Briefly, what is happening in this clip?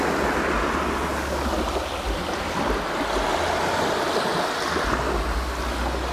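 Small sea waves breaking and washing up a sandy shore.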